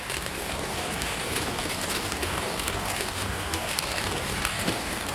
Bolton Hill, Baltimore, MD, USA - Monday Afternoon's Fountain
the sound of the fountain in front of the Brown Center of MICA.
Monday afternoon, sunny.
Using TASCAM D-40.